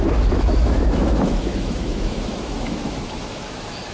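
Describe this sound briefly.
Thunderstorm recording: steady rain with rolling thunder.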